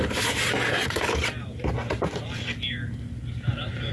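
A hand rummaging inside a cardboard diecast box, rustling and scraping cardboard and a paper card, with a few sharp clicks about two seconds in, then quieter handling.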